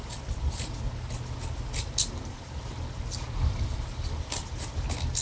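Scissors snipping through old sweatpants fabric: a string of short, faint snips, several in quick pairs, with a gap of about a second in the middle.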